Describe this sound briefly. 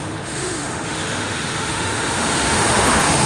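Huina radio-controlled excavator's small electric motors whining as the boom, arm and bucket move, the whine stepping up and down in pitch as each motion starts and stops.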